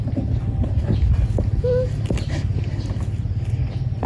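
Calf grazing: a few sharp rips of grass being torn, over a steady low rumble. A short chirp about two seconds in.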